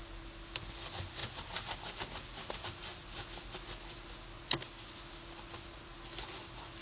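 Gerbil scratching and nibbling at close range: a steady run of quick, light clicks and rasps, with one sharper click about four and a half seconds in.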